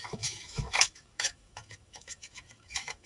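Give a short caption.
Baking paper crinkling as it is handled and trimmed with scissors: faint, irregular crinkles and snips.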